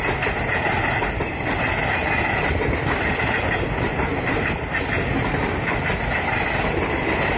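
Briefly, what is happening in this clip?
Indian Railways express passenger coaches running past at speed, the wheels clattering over rail joints in a steady clickety-clack with continuous rolling rumble.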